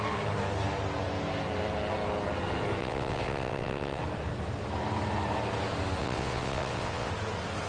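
Citroen 2CV race cars' small air-cooled flat-twin engines running on the circuit, a steady drone with faint higher tones drifting in and out and no sharp pass-by.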